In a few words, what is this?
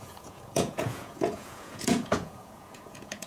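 LEGO bricks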